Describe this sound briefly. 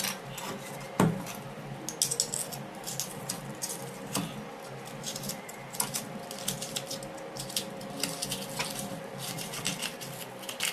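A thin metal rod scraping and clicking against hardened cement as the holes of a homemade concrete weight plate are cleaned out, in many short irregular scrapes and taps.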